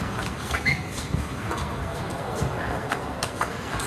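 Table tennis rally in an arena: sparse, irregular clicks of the ball off bats and table, with a brief squeak about a second in, over a low hall hum.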